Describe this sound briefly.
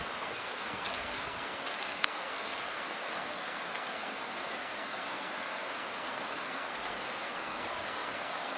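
Shallow river running over rocks: a steady rush of flowing water.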